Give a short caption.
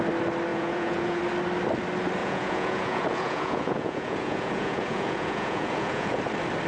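Car engine pulling under hard acceleration, heard from inside a car's cabin.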